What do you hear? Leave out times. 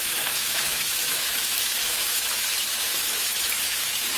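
Chicken wings deep-frying in hot oil.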